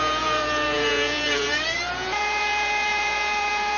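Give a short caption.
Porter Cable 690 router spinning a stacked cope-and-stick bit in a router table while cutting the edge profile in a board.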